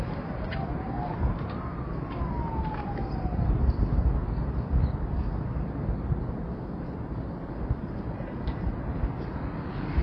Soundscapes > Nature
This is a sound extracted from my original video that captures the raw beauty and authenticity of everyday suburban nature: 🌳 A mix of trees gently dancing in the wind ☁️ Swiftly moving clouds, with sunshine rising and falling on the leaves 🐦 Birds perching and singing throughout 👩‍👦 Kids and mom playing in the garden 🚗 Passing cars on the nearby road 🚉 Ambient sounds from the tram station close by 💨 Strong wind rustling through the trees 🚁 A helicopter passing overhead 🐄🐎 Various animal sounds — birds, cows, horses, and more Enjoy this 3:30 hours of uncut, unedited ambience filmed from a balcony overlooking a suburban, forest-like backyard with my phone (Samsung Galaxy s22). Whether for relaxation, study background, sleep ambience, or simply mindfulness, this sound provides an authentic slice of suburban life with forest vibes. Thank you and enjoy!